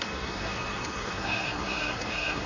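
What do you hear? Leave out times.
Portable lithium jump starter pack beeping: three short high beeps in quick succession.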